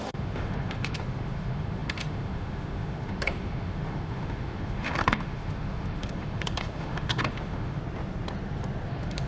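Scattered small clicks and taps of hands unclipping plastic sensor and wiring connectors on the engine, a handful of separate clicks with the loudest cluster about halfway through, over a steady low hum.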